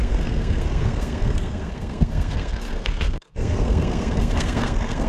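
Wind buffeting the microphone of a handlebar-mounted camera while a mountain bike rattles over a rough, rutted dirt road. The sound cuts out for a moment about three and a half seconds in.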